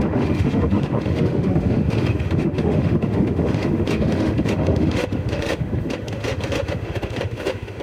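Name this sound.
motorcycle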